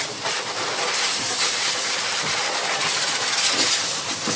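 High-velocity pet dryer blowing a steady rushing hiss of air through its hose onto a wet dog's coat, drying it after its bath.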